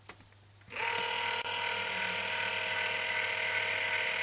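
Channel Master 9521 antenna rotor's 24 V AC motor and its gear train starting about a second in and running steadily, a mechanical whine of several steady tones.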